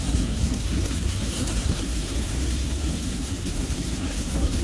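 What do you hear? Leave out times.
Heavy rain hitting a car's windshield and roof, over a steady low rumble of engine and tyres on the wet road, heard from inside the moving car.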